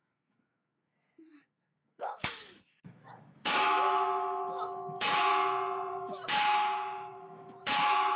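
A bell-like metallic clang struck four times, about a second and a half apart, each ringing on and fading slowly before the next.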